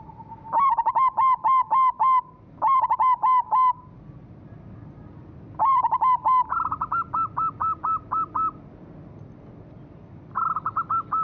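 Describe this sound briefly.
Zebra doves (perkutut), one a silver-coloured bird, cooing against each other.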